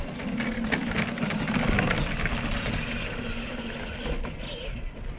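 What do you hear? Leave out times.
Battery-powered Power Wheels toy ATV driving, its electric drive motors and gearboxes giving a steady hum while its plastic wheels roll over dirt and dry leaves.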